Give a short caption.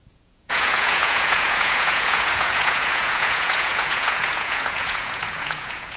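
Concert audience applauding, heard from a cassette tape of an FM live broadcast.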